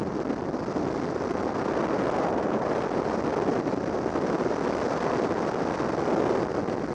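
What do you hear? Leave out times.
Freefall wind rushing over a skydiving camera's microphone: a steady, loud rush of noise.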